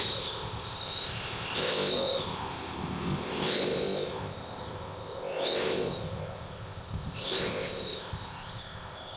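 Quadcopter's motors and propellers whining as it lifts off and flies, the pitch swelling up and falling back about every two seconds as the throttle changes.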